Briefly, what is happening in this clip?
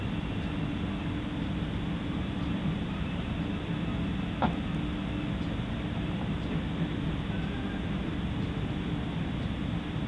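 Bunsen burner running steadily on a gentle flame, heating a water bath.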